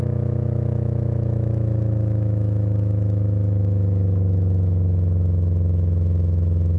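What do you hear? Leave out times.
2006 Subaru WRX's turbocharged flat-four running through an Invidia G200 cat-back exhaust and a catless bellmouth downpipe, picked up by a microphone taped to the bumper while the car is driven through the gears. The exhaust note climbs in pitch as the engine pulls and breaks off at each of about four gear changes.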